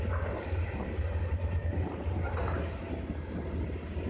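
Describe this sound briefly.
Low, steady engine rumble from amphibious bridging vehicles running on the river, with wind on the microphone.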